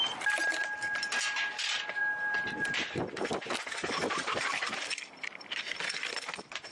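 Keys jangling and clicking as a key goes into a doorknob lock and is worked. About half a second in, a steady beep sounds for about two and a half seconds.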